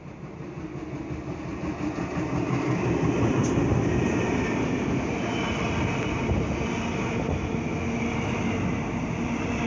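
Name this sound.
freight train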